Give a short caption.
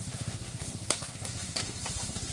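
Dry grass thatch panels rustling and crackling as they are handled and carried.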